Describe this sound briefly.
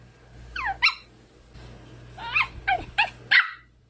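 A Pomeranian barking angrily in short, high yaps.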